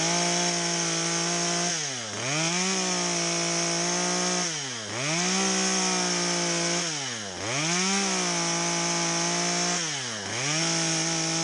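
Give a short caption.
Two-stroke carving chainsaw with a narrow dime-tip bar, cutting into a log at high revs.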